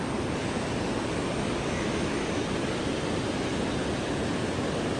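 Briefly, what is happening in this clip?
Fast mountain river rushing steadily over boulders.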